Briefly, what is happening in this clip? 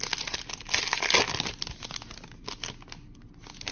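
Foil wrapper of a Topps Chrome trading card pack being torn open and crinkled.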